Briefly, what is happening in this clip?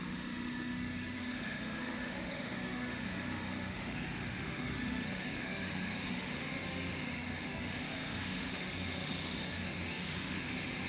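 CrossCountry Class 221 Super Voyager diesel-electric train's engines running at the platform.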